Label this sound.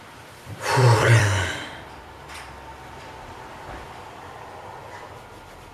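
breath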